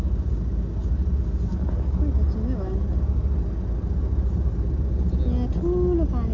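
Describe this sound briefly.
Steady low engine and road rumble inside a moving bus, with faint voices of passengers talking now and then.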